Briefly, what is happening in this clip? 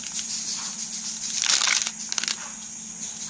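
Plastic 3x3 Rubik's cube being turned by hand.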